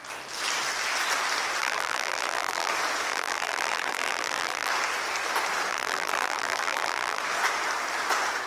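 Congregation applauding: a steady round of many hands clapping that swells up quickly at the start.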